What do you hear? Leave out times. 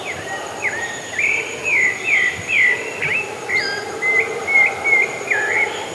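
Pale-breasted thrush singing long runs of quick, varied whistled notes, broken by a couple of short pauses, over a steady high insect drone.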